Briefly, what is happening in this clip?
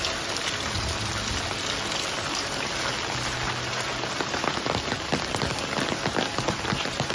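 Steady rain falling.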